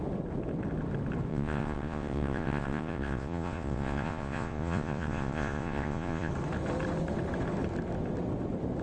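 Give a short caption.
Daihatsu Charade G102's 1.3-litre four-cylinder engine running hard in a dirt autocross race, its pitch climbing and dropping again and again as the driver accelerates, shifts and lifts for corners, over a haze of wind and road noise.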